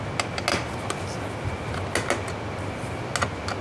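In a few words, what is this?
screwdriver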